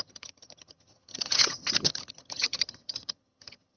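Hands rummaging through cosmetics in a cardboard box: irregular crinkling of plastic and foil wrapping, with scattered light clicks and taps as small items are handled.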